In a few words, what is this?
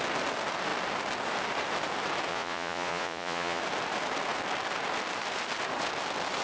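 wind noise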